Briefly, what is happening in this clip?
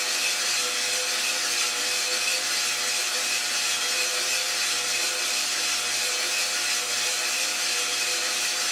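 iRoaster 600 drum coffee roaster running, its motor and fan giving a steady hum and hiss with a few held tones as pale beans tumble in the drum, no cracking heard yet.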